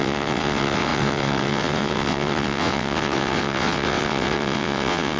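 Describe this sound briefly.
A long freight train rolling past at speed on an electrified main line: a loud, steady rolling noise of wagon wheels on the rails.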